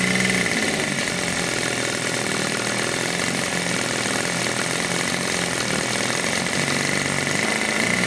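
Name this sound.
model aircraft engine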